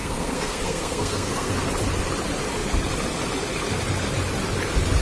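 Shallow water sloshing as a hand push net is swept through it along a grassy bank and feet wade in the mud, a steady wet swishing with a few soft low bumps near the end.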